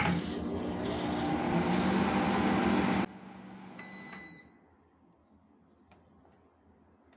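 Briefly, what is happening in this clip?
Sharp RE-T1 microwave oven.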